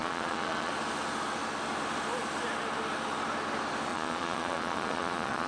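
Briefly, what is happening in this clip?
Fire pump engine running steadily at a constant speed.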